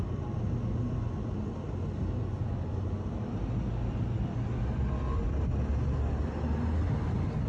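City street traffic noise: a steady low rumble of passing vehicles. A brief high ring sounds right at the start.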